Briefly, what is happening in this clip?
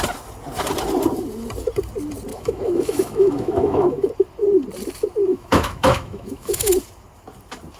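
Domestic pigeons in a loft cooing over and over in low, warbling calls. A few short sharp knocks come in between.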